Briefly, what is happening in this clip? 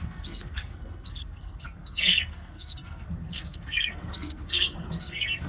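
Budgerigars chirping and chattering: a continuous run of short, quick, irregular chirps, over a low rumble.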